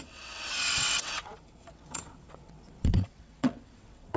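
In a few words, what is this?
PEX expansion tool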